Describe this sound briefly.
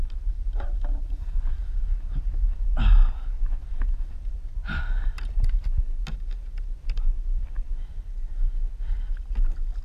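Kayak being paddled on the sea: irregular splashes and drips as the paddle blades dip into the water.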